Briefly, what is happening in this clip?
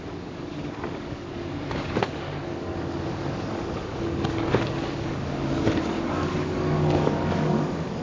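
Powerboat engines running at speed, a steady drone under the rush of wind, waves and spray.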